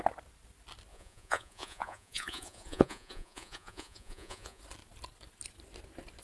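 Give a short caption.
Close-miked eating: a person chewing and biting a meal of rice and side dishes eaten with the fingers.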